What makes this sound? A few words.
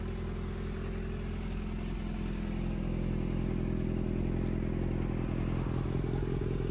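motorcycle engine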